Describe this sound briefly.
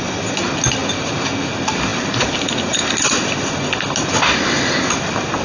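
Scattered light clicks and clinks of small metal parts being handled by hand: the body and fittings of a Mercedes self-levelling suspension valve being turned over and fitted together during reassembly, with a part pressed in against a tight O-ring.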